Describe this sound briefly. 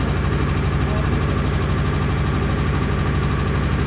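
A machine running with a steady low hum, even and unchanging throughout.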